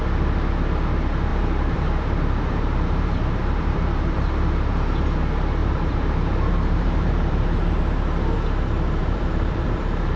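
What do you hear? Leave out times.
Diesel engine of a 75-ton rotator heavy wrecker running steadily, a low, even drone.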